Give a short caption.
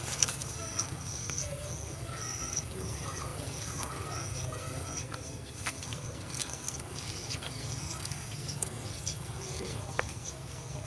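Outdoor pondside ambience: an insect chirps in a steady run of short, high pulses, birds call now and then, and a low rumble sits underneath.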